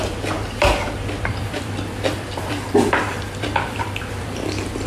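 Cutlery tapping and scraping on plates and bowls with scattered clicks and knocks of eating at a table, the loudest just under a second in, over a low steady hum.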